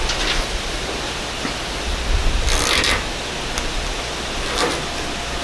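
Blade scraping and cutting window-screen mesh at the edge of the screen frame: faint rustling and small ticks, with one louder rasp about two and a half seconds in.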